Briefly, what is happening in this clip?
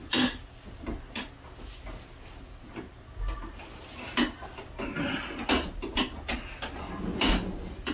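Clicks and knocks from the metal legs of a white folding table being worked and folded as it is taken down.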